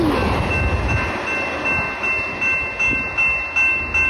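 Level-crossing warning bell ringing in a steady, evenly repeating rhythm with the signals still active, while the noise of the passing passenger train fades away in the first second.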